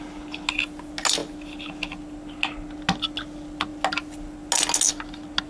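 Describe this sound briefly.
LEGO car being pulled apart by hand: irregular sharp clicks and snaps of plastic bricks and plates unclipping.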